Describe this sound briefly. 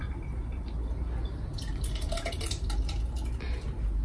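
Blended fruit juice poured from a blender jug into a glass: a faint trickle and drip of thick liquid, with a few light knocks of the jug.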